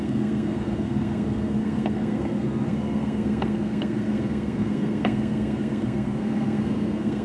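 A steady low hum, with a few faint clicks about one and a half, three and a half and four and a half seconds in.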